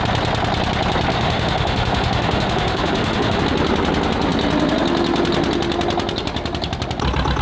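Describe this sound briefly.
Tractor diesel engines running hard under load on a hill climb, the exhaust a rapid, even stream of firing pulses.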